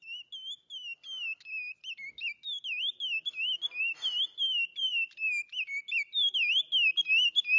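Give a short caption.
A curió (chestnut-bellied seed-finch) singing.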